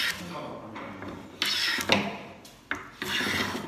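Hand plane cutting a wooden board: three long shaving strokes, one about every second and a half, each a rasping swish, with a couple of sharp knocks between strokes.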